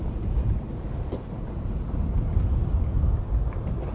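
Low, uneven rumble of wind buffeting the microphone on an open boat, with a faint tap about one and a half seconds in.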